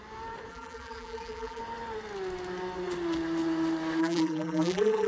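Electric whine of an RC speedboat's Scorpion 4035 800 kV brushless outrunner motor running at speed on 6S, with water hiss from the hull. It grows louder as the boat comes closer. The pitch sags slightly a couple of seconds in, then rises sharply near the end.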